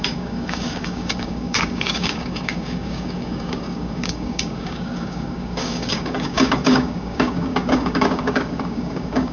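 Handling noise: scattered light clicks and taps of small objects being picked up and set down, with a couple of louder knocks about six seconds in.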